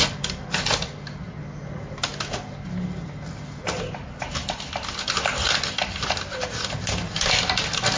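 Table knife slicing a soft sponge cake in a paper-lined glass baking dish: scraping strokes with small clicks as the blade meets the dish and rustles the baking paper, busier near the end.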